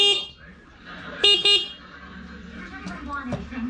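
Vehicle horn tooting in two quick double beeps, the second pair about a second and a half after the first.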